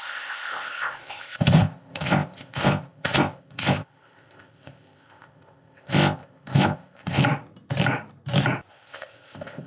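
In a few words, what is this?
water tap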